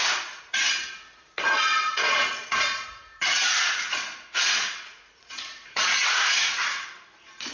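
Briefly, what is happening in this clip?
Broken lime plaster being scraped across a tiled floor with a trowel and dropped into a copper pot: repeated gritty scrapes, and clinks and rattles as the pieces land in the metal pot, some with a short ring.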